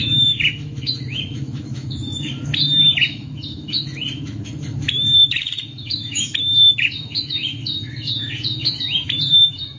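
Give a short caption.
A female prenjak calling.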